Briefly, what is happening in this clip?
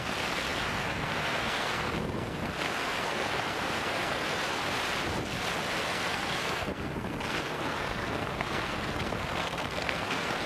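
Wind rushing over a small RC plane's onboard camera microphone.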